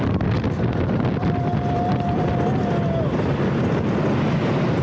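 Wind buffeting the microphone and the continuous rumble of a wooden roller coaster train (The Voyage) running fast through its layout on rain-wet track.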